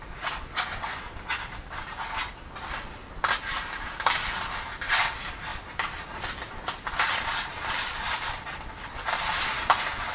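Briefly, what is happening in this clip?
Flat plastic lanyard strings rustling and clicking as they are woven and pulled tight by hand into a stitch.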